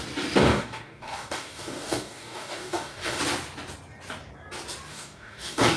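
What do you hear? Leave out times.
Rummaging inside an open side-by-side refrigerator: containers and shelves or drawers knocking and rattling.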